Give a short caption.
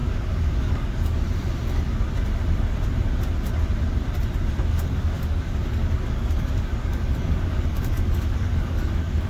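Steady low rumble of a bus driving: engine and road noise, even throughout.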